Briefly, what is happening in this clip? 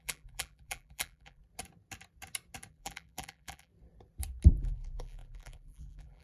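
Handling clicks of a Nikon D70 camera body and a Vivitar Series 1 28-105mm zoom lens being mounted and operated.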